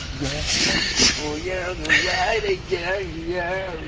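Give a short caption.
A person's voice, sliding up and down in pitch without clear words, over a steady low rumble.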